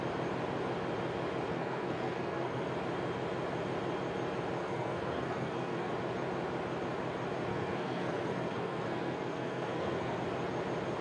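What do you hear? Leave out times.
Ship's engine-room machinery running: a loud, even din with faint steady whines, unchanging throughout.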